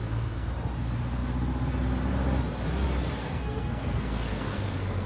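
Street traffic: vehicle engines running and passing, a steady low rumble under road noise.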